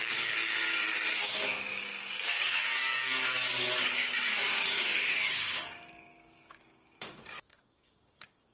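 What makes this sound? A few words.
angle grinder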